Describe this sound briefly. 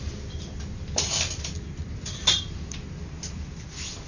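Steel pincers working a galvanised tension wire against a metal fence post, twisting it tight.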